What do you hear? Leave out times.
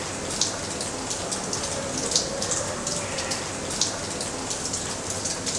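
Many drips of coloured citric-acid solution falling from hanging infusion bags onto limestone blocks and into shallow puddles: an irregular patter of small ticks over a steady hiss.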